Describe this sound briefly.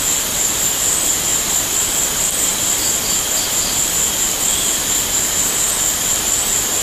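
A steady, high-pitched pulsing trill of insects.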